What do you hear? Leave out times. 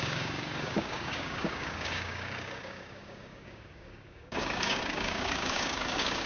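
Road vehicles, a light truck among them, driving over a railway level crossing with their engines running.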